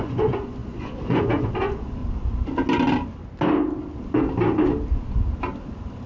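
Metal cooking pots and utensils clattering and knocking, about eight separate knocks, some ringing briefly, with the loudest clatter about three seconds in.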